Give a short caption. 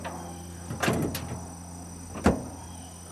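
A few short knocks and clicks.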